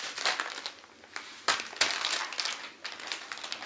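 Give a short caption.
Plastic zip-top compression bag crinkling and rustling in irregular bursts as it is zipped shut and pressed down by hand to push the air out through its bottom vent, squashing the sleeping bag inside.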